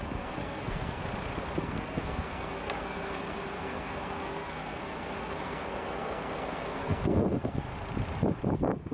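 Steady hum of a road vehicle's engine, then wind buffeting the microphone in irregular gusts from about seven seconds in.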